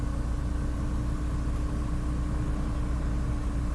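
SportCruiser light aircraft's Rotax 912 engine idling on the ground, a steady low drone heard inside the closed cockpit.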